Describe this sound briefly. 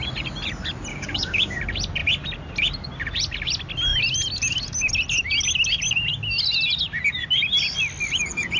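Several orange-headed thrushes singing at once: dense, overlapping, fast-changing whistled and trilled phrases in a continuous chorus.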